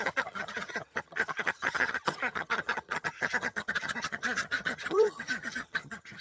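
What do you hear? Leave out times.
A flock of domestic ducks quacking and chattering, with rapid clicks and crunches throughout.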